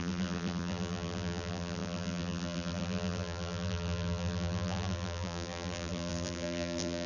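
Steady low motor hum with several even overtones, swelling slightly around the middle, with a few faint light clicks near the end.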